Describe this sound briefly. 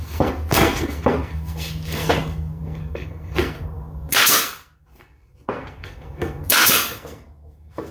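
Pneumatic staple gun firing staples into the wooden frame.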